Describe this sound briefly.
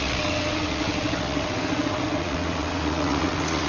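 Road traffic passing close by: cars and trucks driving past with a steady hiss of tyres and air.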